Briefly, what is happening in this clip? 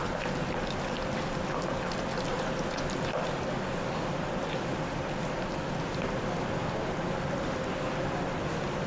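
Steel spoon stirring thick semolina batter with grated vegetables in a plastic bowl: soft wet squelching with scattered clicks of the spoon against the bowl.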